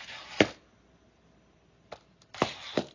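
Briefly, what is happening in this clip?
About six sharp taps and knocks on a hard surface, irregularly spaced.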